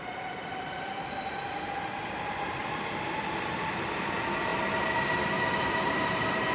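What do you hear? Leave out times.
E5 series Shinkansen train pulling away from the platform.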